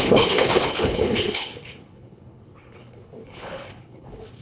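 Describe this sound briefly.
Homemade cardboard toy washing machine running with heavy objects loaded inside: a loud, continuous rattling and clattering as the box shakes.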